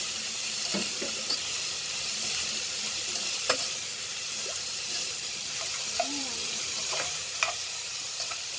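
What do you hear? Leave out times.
Beef frying in oil in a non-stick pan, sizzling steadily while a metal spatula stirs it, with a few scattered clicks and scrapes of the spatula against the pan.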